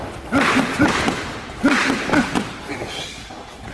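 Boxing gloves striking a trainer's padded training sticks a few times during a sparring drill, with short shouted calls in between.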